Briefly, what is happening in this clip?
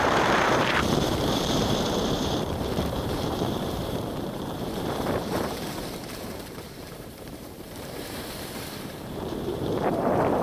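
Skis hissing over snow and wind rushing on the microphone during a downhill run.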